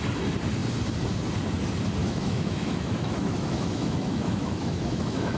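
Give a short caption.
Empty covered hopper cars of a grain train rolling past close by: a steady rumble of steel wheels on rail, with clickety-clack over the rail joints and a faint high wheel squeal.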